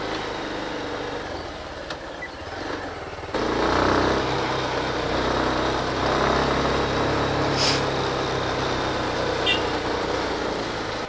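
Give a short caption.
Motorcycle running steadily along the road.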